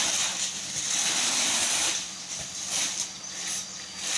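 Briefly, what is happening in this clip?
Bubble wrap crinkling and rustling in irregular crackles as sheets are pulled out, wrapped around a package and cut with scissors.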